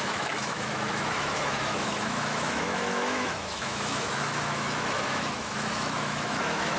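Small engine of an off-road vehicle running steadily while driving along a trail, with wind and ground noise over it; the engine note wavers briefly about three seconds in.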